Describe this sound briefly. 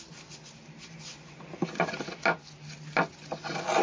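Paintbrush laying clear varnish onto a bare wooden door panel: a repeated swishing rub of bristles over the wood. A few sharp knocks come as the panel is handled.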